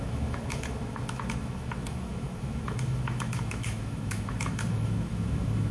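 Quick, irregular clicks of keys being pressed, in two runs with a pause of about a second between, over a low steady hum.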